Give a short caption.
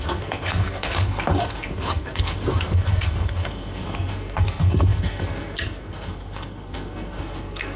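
Close-miked eating sounds: irregular chewing and lip-smacking on rice and side dishes, with wooden chopsticks clicking against wooden bowls.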